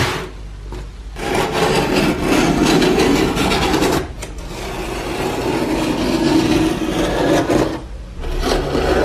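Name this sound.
packing tape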